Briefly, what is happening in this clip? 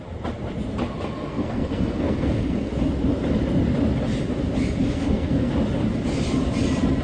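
CPTM Série 2070 electric multiple unit passing close by: a heavy rail rumble that builds, with sharp clicks from the wheels over the track.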